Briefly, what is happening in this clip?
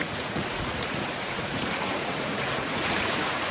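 Ocean surf on a rocky shore.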